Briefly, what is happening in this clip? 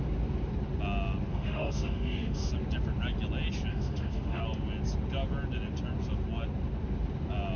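Steady drone of road and engine noise inside a moving semi-truck's sleeper cab, with a man's voice talking over it.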